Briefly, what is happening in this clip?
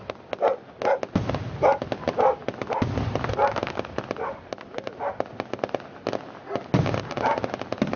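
Aerial fireworks shells bursting one after another, a dense run of bangs and crackling pops, with short repeated calls sounding between the bangs.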